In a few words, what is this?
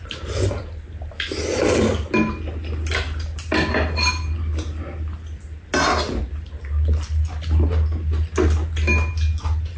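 cutlery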